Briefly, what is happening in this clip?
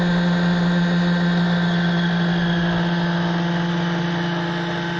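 Two-stroke nitro glow engine of a T-Rex 600 RC helicopter on its first run, running at a steady high speed with the rotors turning.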